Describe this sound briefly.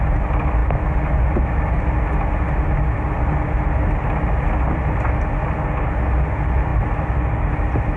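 Steady rumble inside the cabin of a Boeing 747-400 rolling on the ground after landing, with a faint steady tone and a few light rattling clicks.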